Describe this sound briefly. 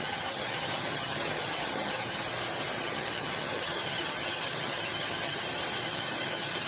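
CNC milling machine drilling metal parts, with a steady hiss from the mist coolant spray aimed at the drill.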